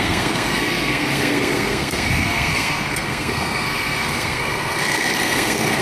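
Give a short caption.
Steady outdoor city noise, mostly the hum of distant traffic, with a few short low bumps.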